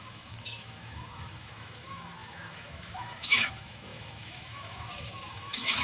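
Egg with malunggay leaves sizzling steadily in oil in a pan. A spatula scrapes against the pan under the egg twice, once about halfway through and again near the end.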